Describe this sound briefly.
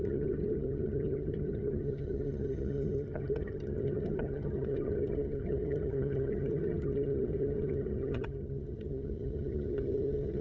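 Underwater sound on a scuba dive: a steady low drone.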